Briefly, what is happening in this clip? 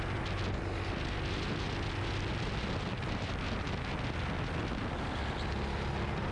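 Racing kart's single-cylinder engine running at racing speed, heard from an onboard camera under heavy wind noise on the microphone; the engine pitch rises and falls as the kart goes through the corners.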